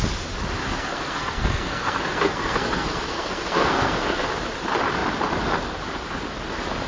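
Skis sliding and scraping over packed snow in a downhill run, with louder scraping surges about three and a half and four and a half seconds in, under wind buffeting the microphone.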